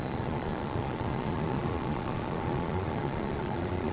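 Steady rumble and hiss of an Airbus A300-600F freighter's twin turbofan engines on final approach, with thin steady whining tones; a lower tone joins near the end.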